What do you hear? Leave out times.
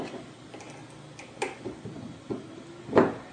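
Irregular small clicks and knocks of a screwdriver and bolts against the robot kit's plate and servos as the bolts are tightened by hand.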